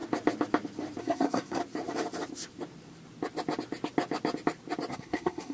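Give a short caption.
Pencil sketching on paper.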